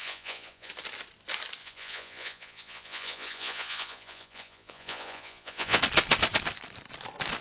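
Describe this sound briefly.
Packaging being handled and opened, crinkling and rustling in irregular bursts.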